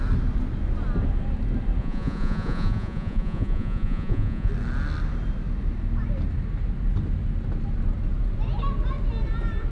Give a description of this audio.
in the Park, Traffic sound, Children's play area, Construction sound